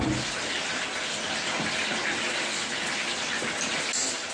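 Chicken deep-frying in hot oil, a steady sizzle. A low knock comes just after the start, and a sharp click sounds near the end as a gas stove burner knob is turned.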